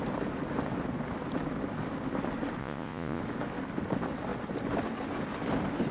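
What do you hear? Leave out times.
Steady low rumble of a vehicle rolling along a gravel dirt road, with small scattered crackles and pops from stones under the tyres.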